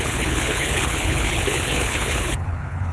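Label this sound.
water gushing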